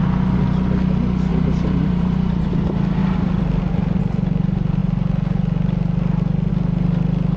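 Motorcycle engine running at a steady, even pitch while riding along at low speed.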